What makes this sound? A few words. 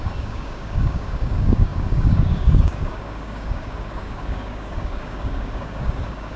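rumble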